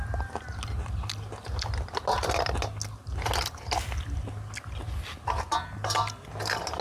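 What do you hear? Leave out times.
People eating boiled snails: chewing and crunching, with many sharp clicks of spoons and snail shells against the bowls.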